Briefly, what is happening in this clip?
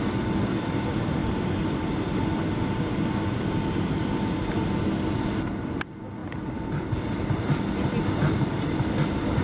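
Cabin noise of a Boeing 757-200 taxiing: a steady rumble of the engines at idle and the wheels rolling over the taxiway, with a held hum and whine.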